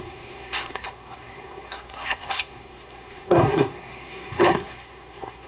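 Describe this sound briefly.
Cotton swab scrubbing grime off a small plastic model-train bogie frame, a soft scratchy rubbing, with a few sharp knocks of the plastic parts being handled.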